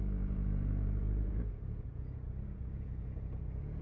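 Yamaha FZ1N's inline-four engine running at steady revs as the bike rides slowly along stopped traffic. About one and a half seconds in, the note drops and turns rougher and uneven.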